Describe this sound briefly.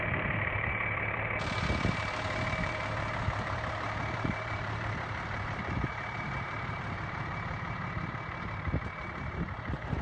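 Hino J08C six-cylinder diesel truck engine idling steadily, with wind buffeting the microphone.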